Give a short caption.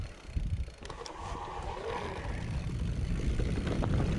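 Mountain bike rolling down a grassy, bumpy trail: a steady rumble of tyres and wind on the microphone, with the bike rattling and clicking over the ground.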